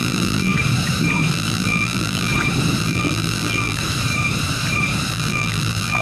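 A steady chorus of calling animals, one call repeating about every two-thirds of a second, with soft sloshing of water and mud from hands working in a shallow muddy ditch.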